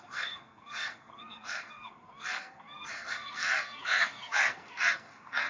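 A flock of gulls calling over and over with harsh, cawing cries, about one or two a second, louder in the second half.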